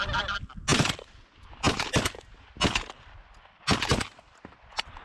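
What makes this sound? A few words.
shotgun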